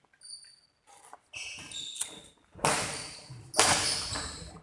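Badminton doubles rally: shoes squeaking on the court floor, then two hard racket strikes on the shuttlecock about a second apart, the loudest sounds, about three seconds in.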